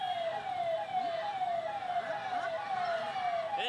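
A vehicle siren on a fast yelp, about three falling wails a second, over the steady noise of a large street crowd.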